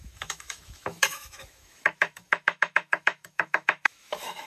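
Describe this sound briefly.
Chef's knife chopping garlic on a wooden cutting board. A few separate cuts come first.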